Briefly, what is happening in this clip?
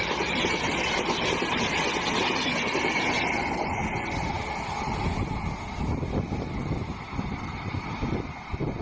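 LHB passenger coaches of an express train rushing past at speed: a loud, steady rush of wheels rolling on rail with a constant high ring.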